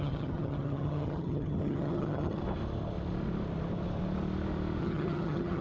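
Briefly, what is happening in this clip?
ATV engine running steadily while the quad is ridden, its pitch dipping and rising a little with the throttle.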